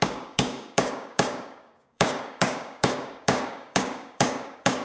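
Mallet striking a steel driver tube about two and a half times a second, each blow a sharp knock with a short ring, with one brief pause about two seconds in: a new press-fit bearing being driven down onto a wood shaper's spindle through its inner race.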